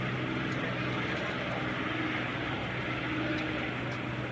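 Single-engine piston warbird's engine running on takeoff and climb-out, heard from a distance as a steady drone under an even hiss.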